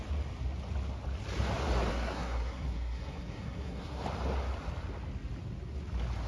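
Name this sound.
ocean waves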